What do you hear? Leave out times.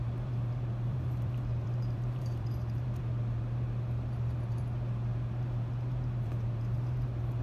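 Kittens pawing at a strip of paper on a fabric couch: faint ticks and rustles.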